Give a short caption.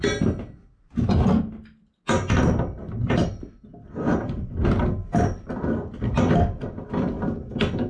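Irregular metal clanks and knocks as galvanized pipe and a coupler are handled and fitted together for a sand-point well.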